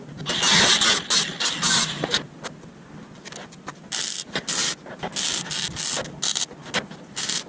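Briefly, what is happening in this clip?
Hands-on metal shop work.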